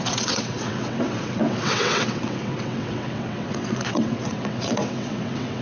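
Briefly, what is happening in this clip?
Light handling noises of hands working a strip of clear paint protection film and its paper backing on a truck's door edge.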